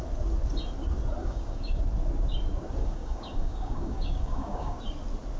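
Wind buffeting the microphone with a loud, rough low rumble, and a bird giving short, high chirps about once a second.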